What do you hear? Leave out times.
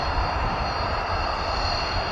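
Hawker Hunter T7's Rolls-Royce Avon turbojet running at taxi power as the jet rolls past: a steady high whine over a broad rush of jet noise.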